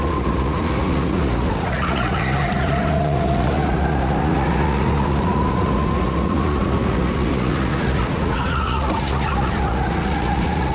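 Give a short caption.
Go-kart engine running under load, its note dipping as the kart slows into corners and climbing again as it accelerates out, several times over. Brief tyre squeal in a few of the corners.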